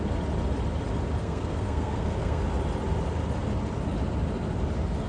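Combine harvester running steadily at close range, its unloading auger pouring wheat into a tractor trolley: a loud, even mechanical drone with a faint steady whine.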